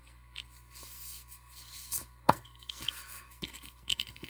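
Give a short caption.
Writing by hand on paper: faint scratching strokes and small ticks, broken by a few sharp knocks.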